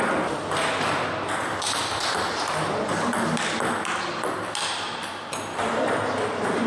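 Table tennis rallies: a celluloid-type ball clicking sharply off rackets and the table in a quick, irregular series, with play at neighbouring tables adding further clicks.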